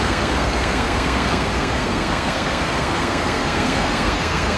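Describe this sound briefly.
Fast-flowing floodwater rushing in a steady, loud, unbroken wash of water noise.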